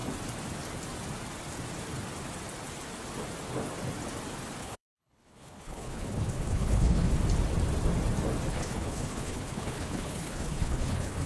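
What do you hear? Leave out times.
Thunderstorm ambience: steady rain with low rolls of thunder that swell several times.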